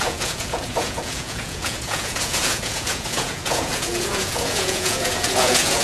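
Paper bags crinkling and rustling as a room of students shake and tilt them, the small objects inside shifting about, with low voices murmuring underneath.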